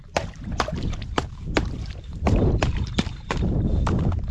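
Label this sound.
ice and water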